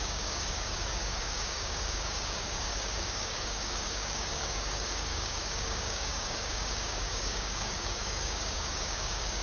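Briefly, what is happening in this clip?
Off-air television static: a steady, even hiss of white noise, brightest in the high end.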